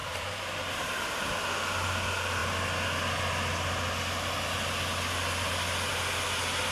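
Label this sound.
engine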